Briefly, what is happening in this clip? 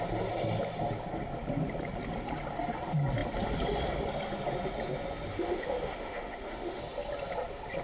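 Scuba regulator breathing heard underwater.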